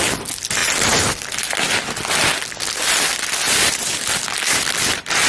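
Plastic bubble mailer torn open by hand, then thin plastic bags crinkling as they are pulled out, in a quick irregular run of crackly rustles, loudest at the first tear.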